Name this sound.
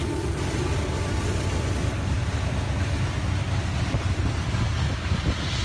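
freight train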